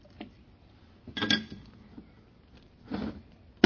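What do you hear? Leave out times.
Clattering knocks of an aluminum transmission part handled on a steel workbench.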